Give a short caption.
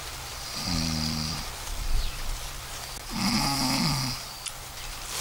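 A person snoring.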